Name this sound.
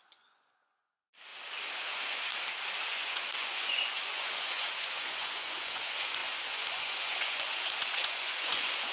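river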